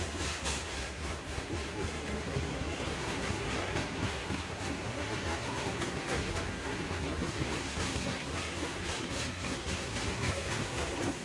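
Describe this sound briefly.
CSX freight train passing close.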